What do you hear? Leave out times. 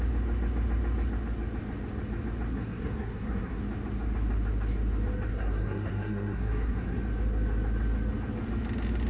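Ford 5.4L Triton V8 idling steadily, with a knocking noise from the engine that the owner is trying to diagnose and wonders may be rod knock.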